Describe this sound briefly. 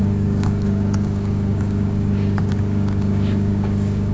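Scattered keystrokes on a computer keyboard, a few light clicks at a time, over a steady low hum.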